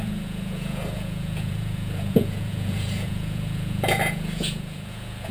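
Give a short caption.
Scattered light knocks and clinks as a plywood trailer floor is shifted into position and a mallet is set down on it.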